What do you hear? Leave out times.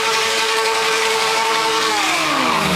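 Several sport motorcycles riding slowly in a group, engines running. One is revved hard.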